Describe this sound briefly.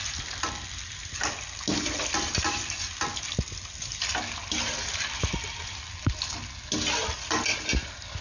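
Raw chicken pieces being dropped into a stainless-steel kadai of frying masala: irregular knocks and clinks against the pan over a light sizzle.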